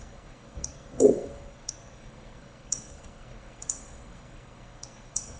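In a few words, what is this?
computer mouse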